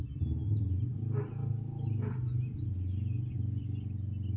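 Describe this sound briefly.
Low, steady drone of a motor running.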